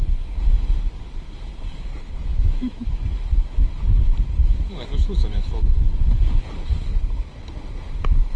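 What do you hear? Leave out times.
Wind buffeting the microphone on a sailing yacht under way, with water rushing along the hull.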